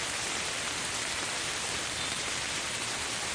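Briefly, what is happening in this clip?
Steady rain falling and pattering on a wet surface, with a few sharper single drop hits standing out.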